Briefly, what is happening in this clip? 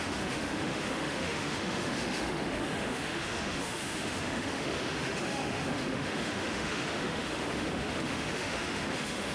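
Covered hopper cars of a long freight grain train rolling steadily past at close range, the wheels clicking over the rail joints.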